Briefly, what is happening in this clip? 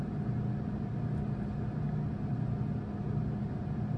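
A steady low machine hum.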